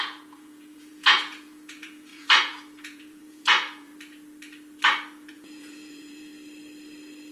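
Five sharp knocks, evenly spaced about one every second and a quarter, over a steady low hum. After the last knock the hum carries several thin, high, steady tones.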